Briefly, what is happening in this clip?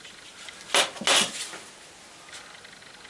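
Paintbrush clinking against a hard water pot.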